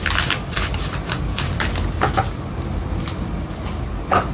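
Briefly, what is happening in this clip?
Tarot cards being handled on a table: scattered light clicks and rustles.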